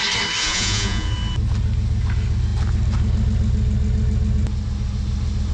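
1996 Chevrolet Suburban's 5.7 Vortec V8 starting under half a second in, then idling steadily with cylinder one's spark plug lead pulled off at the distributor, a test to find which cylinder is misfiring. With that lead off the idle sounds about the same.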